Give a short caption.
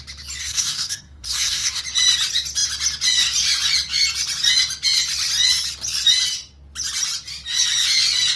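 Conure chicks giving harsh, rapid begging squawks while being hand fed: a near-continuous chatter broken by brief pauses.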